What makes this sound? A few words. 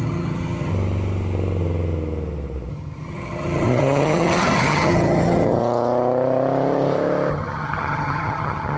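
car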